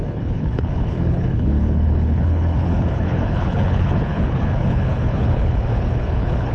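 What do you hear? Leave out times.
Yamaha Raptor 700 quad's single-cylinder four-stroke engine running as it is ridden along a dirt trail, the revs rising and falling.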